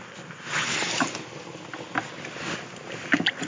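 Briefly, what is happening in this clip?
Hands swishing and squeezing a bunch of green leaves in water in a plastic basin.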